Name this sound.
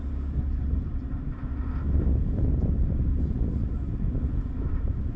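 ferry engine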